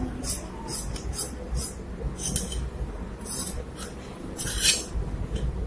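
Tailor's scissors cutting a strip of cloth in a run of short snips, about ten at an uneven pace, faint.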